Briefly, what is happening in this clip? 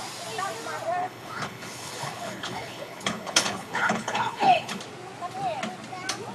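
Children's voices at a playground: scattered short calls and chatter, with a few light knocks in between.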